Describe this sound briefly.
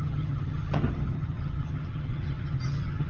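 Distant aerial fireworks shells bursting.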